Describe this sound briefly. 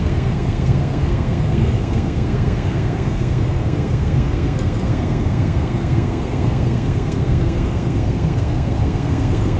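Steady rumble of airflow and engines on the flight deck of a Boeing 767-300ER descending on final approach.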